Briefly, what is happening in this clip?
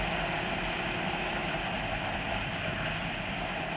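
Steady wind and road noise from a vehicle travelling at road speed, with a faint engine drone underneath.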